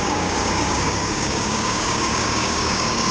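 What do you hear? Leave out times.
Go-kart running flat out on a lap, heard from on board: a continuous motor and drive noise whose pitch rises and falls with speed through the corners.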